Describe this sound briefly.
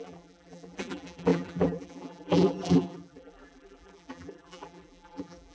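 Handling noise: a hand rubbing and pressing the padded fabric liner of a motorcycle helmet.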